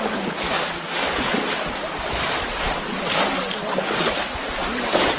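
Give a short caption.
Shallow muddy water splashing and sloshing as people wade through it and plunge bamboo cone fish traps into it, with a couple of sharper splashes and wind buffeting the microphone.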